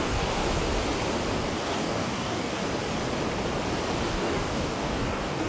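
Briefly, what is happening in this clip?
Ocean surf breaking along the shore, heard as a steady, even rushing noise.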